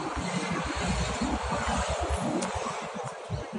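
City street noise: traffic running steadily, with a choppy low rumble throughout.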